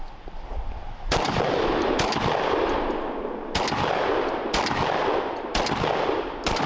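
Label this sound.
shotgun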